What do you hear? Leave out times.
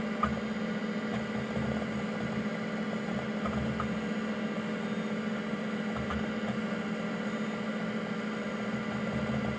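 An IBM PC AT 5170's fan and power supply hum steadily while its Seagate ST-4038 MFM hard drive works in irregular stretches of low head-seek noise, as during a disk defrag.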